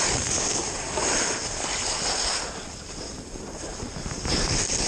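Skis sliding and scraping over snow on a downhill run, mixed with wind rushing over the body-worn camera's microphone. The noise is loudest at the start, eases off in the middle and picks up again near the end, as the skier's speed changes.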